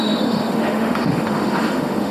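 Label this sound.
whistle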